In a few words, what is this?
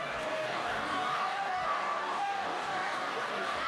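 starting gun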